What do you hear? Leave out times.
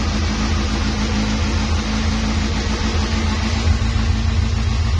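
Kawasaki Z1000's 1043 cc four-cylinder engine idling steadily in neutral, a low, even hum with a fast regular pulse.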